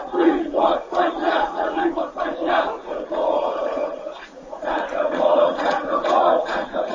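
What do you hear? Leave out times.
A large crowd of football supporters chanting together, loud massed voices coming in repeated pulses.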